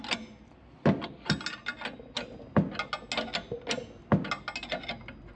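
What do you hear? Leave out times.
A 7/8-inch box-end wrench and an adjustable wrench clicking and clinking against a nut and bolt in irregular short bursts, with a light metallic ring. The nut is being turned on a bolt-and-washer puller that draws an old bushing out of a gyrocopter rotorhead.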